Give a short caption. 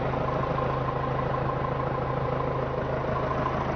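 John Deere 6410 tractor's four-cylinder turbo diesel engine running steadily at idle.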